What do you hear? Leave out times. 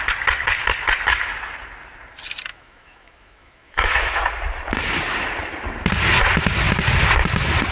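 Fireworks display.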